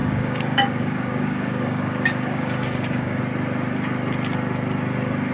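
Two sharp metallic clinks, about a second and a half apart, of steel parts or tools striking each other, each with a brief ring. They sound over a steady mechanical hum of a running motor.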